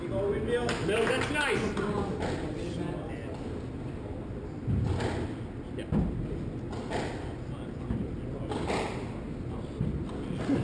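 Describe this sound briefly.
Squash rally.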